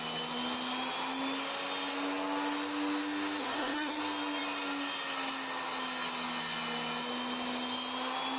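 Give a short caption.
Schwarzbau TS250A table saw switched on.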